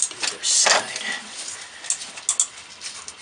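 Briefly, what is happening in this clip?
Ratchet wrench and socket clicking and clanking while loosening a thermostat housing bolt.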